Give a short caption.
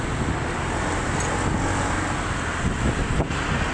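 Road traffic noise heard from a moving motorcycle: the steady run of engines and tyres from surrounding motorbikes, cars and trucks.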